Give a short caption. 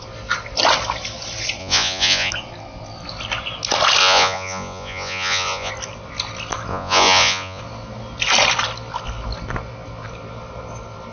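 Irregular splashing and sloshing of shallow muddy water as a carp thrashes while being grabbed by hand, with water slopping in a pot holding the caught fish.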